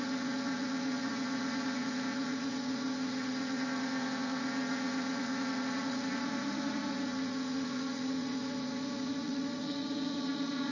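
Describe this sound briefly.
Multirotor drone's propellers and motors buzzing steadily as it flies, heard from its own onboard camera, with small shifts in pitch as it manoeuvres.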